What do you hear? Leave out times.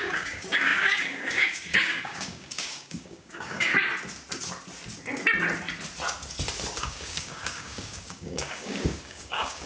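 French Bulldog puppies and their mother play-fighting.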